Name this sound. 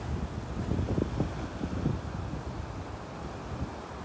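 surf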